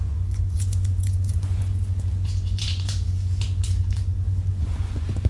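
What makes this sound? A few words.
packing tape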